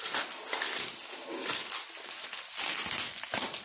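Plastic wrapping crinkling and a small cardboard box being handled as it is unpacked: irregular rustling with sharp crackles.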